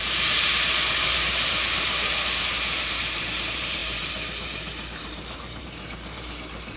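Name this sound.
sizzling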